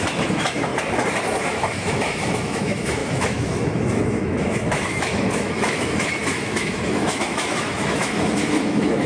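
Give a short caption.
Pakistan Railways Tezgam Express passenger coaches running along the track, heard from outside the coach side: a loud, steady rolling rumble of wheels on rails with frequent irregular clicks and clatter over the rail joints.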